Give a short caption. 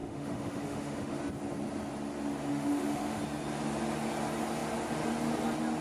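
Class 170 Turbostar diesel multiple unit drawing into the platform, its diesel engines giving a steady drone.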